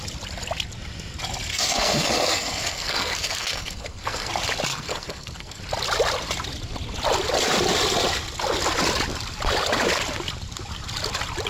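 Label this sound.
water splashing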